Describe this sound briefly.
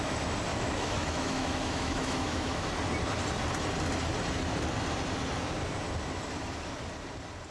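School bus engine and road noise heard from inside the moving bus, a steady drone.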